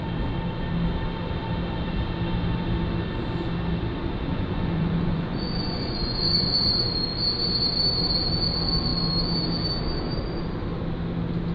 三義火車站, Sanyi Township - At the station platform
At the station platform, Train arrives and leaves